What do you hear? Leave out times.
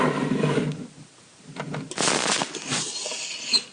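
Handling noise of small plastic Littlest Pet Shop figurines being moved by hand over a hard surface: scattered taps and knocks with short spells of rustling.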